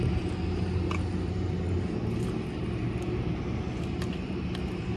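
Steady low engine rumble, with a few faint clicks on top.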